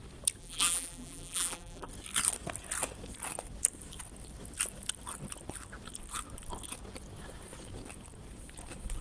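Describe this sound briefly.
A person biting and chewing crispy fried potato sticks (home-made fries) with fingers picking them off the plate: crackling crunches.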